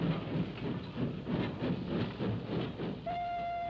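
Steam locomotive chuffing in a steady rhythm, then its steam whistle sounds about three seconds in as one steady, held note.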